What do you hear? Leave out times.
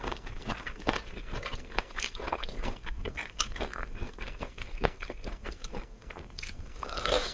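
Close-miked chewing of deboned chicken feet: a dense run of rapid, crisp crunches and bites.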